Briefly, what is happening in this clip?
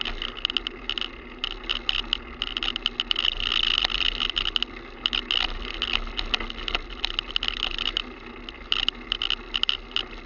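Action camera tied to a road bike's handlebars with a shoelace, rattling and vibrating against the bars as the bike rolls over the pavement; a continuous buzzy rattle with many small rapid knocks.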